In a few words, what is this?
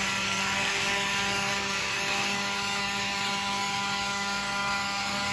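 motor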